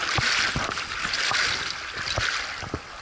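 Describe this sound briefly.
Feet splashing and sloshing through shallow river water over cobbles in a run of uneven bursts, as a hooked pink salmon is chased into the shallows and grabbed by hand, with a steady rush of moving water underneath.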